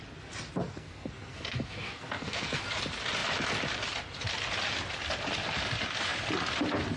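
Crumpled newspaper rustling and crackling as it is unwrapped by hand, with a few sharp clicks early on and a denser crinkling from about one and a half seconds in that eases near the end.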